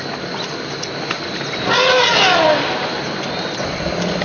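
A forest elephant gives one short, loud call about two seconds in, falling in pitch, over a steady background of insects.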